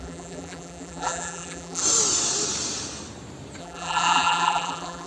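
A person breathing out audibly: a faint breath about a second in, then two strong exhales about two seconds apart, each starting sharply and fading away over about a second.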